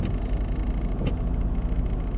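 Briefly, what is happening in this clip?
A parked car's steady drone heard from inside the cabin: a constant hum with a pulsing low rumble beneath it. The owner can't account for the noise and thinks it comes from the car standing on a slope.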